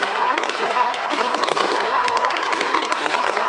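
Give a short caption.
Aerial fireworks bursting in quick succession: a dense, constant crackling and popping of many reports, with a steady high tone held underneath through much of it.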